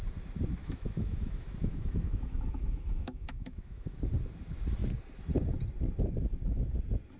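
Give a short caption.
Wind buffeting the microphone in a low, uneven rumble. Over it come scattered small clicks and taps from a screwdriver and wire terminals being worked at a terminal block.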